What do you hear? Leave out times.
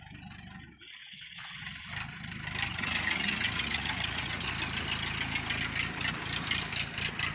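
Engine of a tracked rice-hauling cart, loaded with bags of rice and crawling through deep paddy mud.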